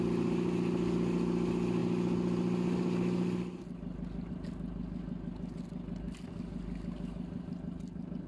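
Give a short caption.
Engine of a motorized outrigger fishing boat running steadily under way.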